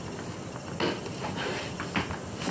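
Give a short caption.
Soft rustling and scattered light taps of young rabbits moving on a blanket in a plastic tub as a hand strokes them.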